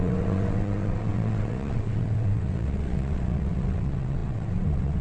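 Engine and muffler-deleted exhaust of a 2019 Ram 1500 Classic pickup, its muffler replaced by a straight Y-pipe, heard from inside the cab as the truck accelerates from about 45 to 50 mph. It is a steady low drone, with the engine pitch climbing slightly early on.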